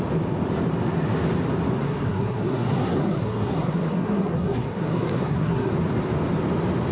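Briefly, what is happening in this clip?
Steady airliner cabin noise in cruise: the Airbus A350-900's engine and airflow noise heard from an economy seat.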